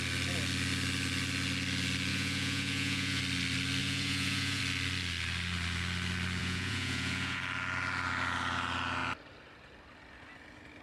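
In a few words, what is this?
paramotor engine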